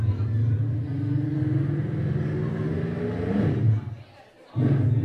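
A man's voice amplified through a microphone and PA, drawn out in long held calls rather than words: one call of about four seconds that bends up in pitch near its end, then a second starting near the end.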